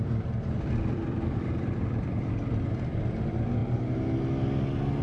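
Boat outboard motor running at low speed, its revs rising about three and a half seconds in, then holding steady at the higher pitch.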